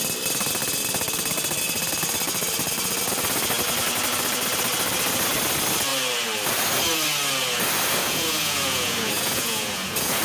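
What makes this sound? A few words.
motorcycle exhaust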